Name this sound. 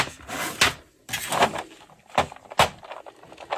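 plastic container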